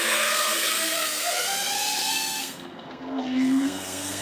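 FPV racing quadcopter's electric motors and propellers whining with a hissing edge, the pitch sliding up and down with the throttle as it flies.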